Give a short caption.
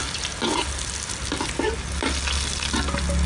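Fish deep-frying in a steel wok of hot oil, a dense steady sizzle.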